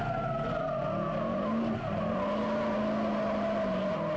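Lifted Chevrolet pickup doing a burnout: rear tires spinning and squealing under a hard-revving engine. The squeal slowly drops in pitch and cuts off abruptly at the end.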